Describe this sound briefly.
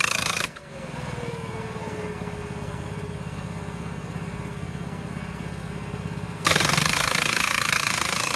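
Atlas Copco LPD-T hydraulic post driver hammering a round wooden fence post in rapid blows. It works in several stretches.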